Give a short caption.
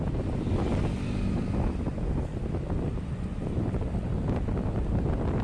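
Steady wind rushing over the microphone of a moving rider, with road and traffic noise underneath.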